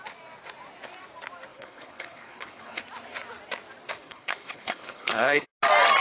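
A runner's footfalls on a gravel path, about two to three steps a second, with faint spectators' voices behind. Near the end a loud shout comes in, then the sound cuts off for a moment.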